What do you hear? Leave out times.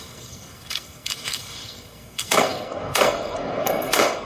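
Staged gunfire: a few light pops.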